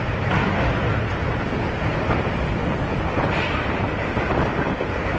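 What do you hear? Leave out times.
Steady heavy rumbling and grinding as a ship's hull ploughs ashore through dockside structures, mixed with wind buffeting the microphone.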